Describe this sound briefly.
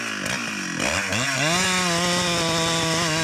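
Husqvarna 394XP two-stroke chainsaw running at high revs while it cuts into the base of a standing klumpit tree trunk.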